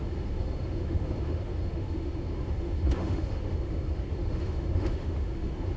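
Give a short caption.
Cabin noise of a Boeing 787-9 on the ground after landing.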